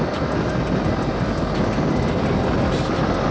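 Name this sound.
motorcycle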